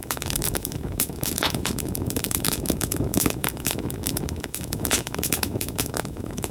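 Wood fire crackling: irregular sharp pops and snaps, several a second and uneven in loudness.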